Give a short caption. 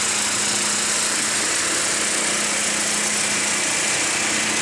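ATV-towed flail mower's 13 hp petrol engine running at a steady speed while its hammer-flail rotor cuts tall grass.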